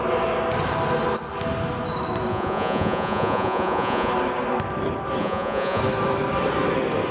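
Basketball bouncing on a hardwood gym floor, with short sneaker squeaks in the reverberant hall, over a steady multi-tone hum.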